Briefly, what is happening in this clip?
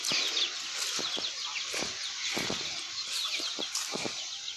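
Small birds chirping busily, many short falling chirps, with irregular sharp knocks and crunches close by. No chainsaw is running.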